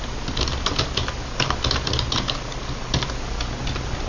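Typing on a computer keyboard: an irregular run of light key clicks in quick clusters, with one sharper click about three seconds in.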